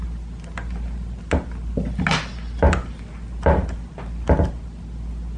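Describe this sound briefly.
Hex driver seating in and turning small socket-head set screws on the metal cover plate of a Benjamin 392 air rifle's breech. Irregular light clicks and knocks of the steel tool against the screws and plate.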